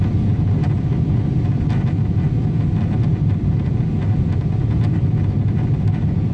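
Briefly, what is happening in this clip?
Boeing 777-200 cabin noise during the climb after takeoff: a steady low rumble of engine and airflow, with faint steady hum tones above it and no change throughout.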